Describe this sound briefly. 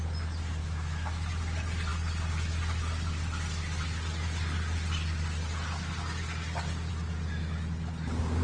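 Narrowboat's diesel engine running steadily while cruising, a low even hum.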